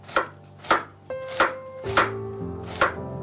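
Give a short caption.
Chef's knife cutting through a head of green cabbage on a wooden cutting board, shredding it.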